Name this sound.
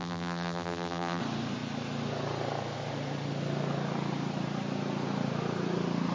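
engine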